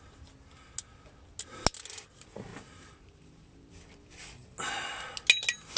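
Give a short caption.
Hand ratchet and socket on the driveshaft flange bolts of a 2006 Ford F350: repeated bursts of ratchet clicking with scattered metallic clinks of the socket and bolts.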